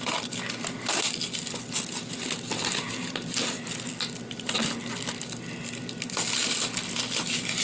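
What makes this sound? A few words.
plastic wrap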